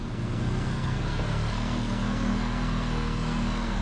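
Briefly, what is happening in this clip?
Engine of a Kawasaki Teryx KRX 1000 side-by-side, a parallel twin, running under load on a trail.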